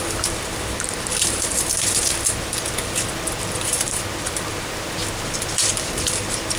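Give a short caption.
Scallions being trimmed with a small kitchen knife while held in the hands: scattered short, crisp snips as the blade cuts through the stalks, root ends and leaf tips.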